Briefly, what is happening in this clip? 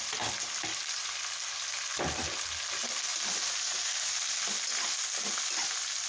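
Chilies, lime leaves and chopped garlic sizzling in hot oil in a wok, with a steady hiss. A metal spatula scrapes and clacks against the pan as the mix is stirred.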